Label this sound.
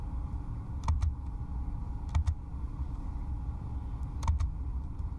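mouse click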